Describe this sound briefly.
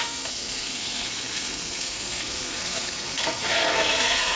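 Bacon pieces sizzling and frying in a cast-iron Dutch oven.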